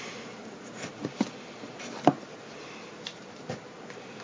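Cardboard phone box being opened by hand, its lid lifted off: faint scraping and a few light taps and clicks, the sharpest a little over two seconds in.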